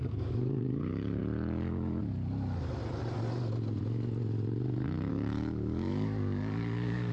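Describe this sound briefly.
Engine of a 100 HP Power Wheels 4x4 revving up and down as it is driven hard over a dirt track.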